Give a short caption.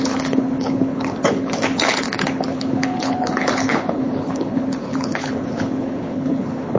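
Close-up eating sounds: soft cream pastry being bitten, squished and chewed, with crinkling of a plastic pastry wrapper and light clicks of spoon and fork. A steady low hum runs underneath.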